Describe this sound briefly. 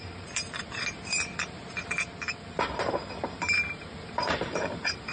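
Loose clinks and clacks of a John Deere 3020 transmission's steel shift fork and synchronizer being fitted together and worked side to side on a metal bench. The clinks come in irregular clusters, some with a short metallic ring. They come from the fork knocking in the synchronizer, which has too much side-to-side play: the worn parts behind the grinding shifts.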